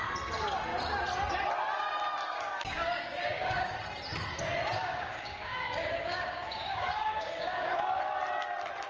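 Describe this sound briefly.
Sound of an indoor basketball game: players and benches calling out, with the ball bouncing on the court now and then, echoing in a large sports hall.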